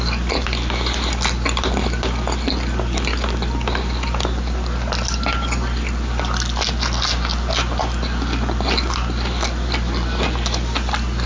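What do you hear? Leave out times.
Chewing and biting of Domino's pan pizza crust, with many small crunchy clicks and mouth sounds scattered throughout, over a steady low hum.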